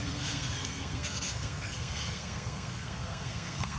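Steady low outdoor background rumble, with a few faint, short high-pitched chirps over it.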